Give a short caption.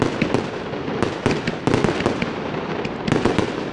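Fireworks display.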